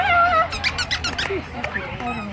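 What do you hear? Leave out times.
Dog-show squeaky toy squeezed in quick repeated squeaks to bait a Rottweiler in the line-up.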